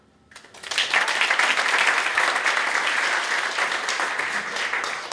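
A room full of people applauding, a dense patter of many hands clapping. It starts about half a second in, holds steady and stops just before the end.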